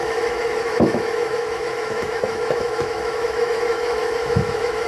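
Red stand mixer running steadily at low speed with a steady hum, beating chocolate cake batter in its steel bowl. A sharp knock sounds about a second in and a duller thud near the end.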